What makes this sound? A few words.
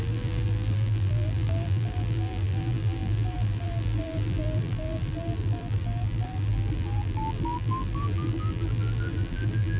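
variometer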